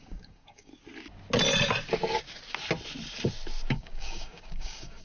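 Dishes and tableware handled on a wooden table while clearing up after a meal: a brief rustling scrape about one and a half seconds in, then a series of light clinks and knocks.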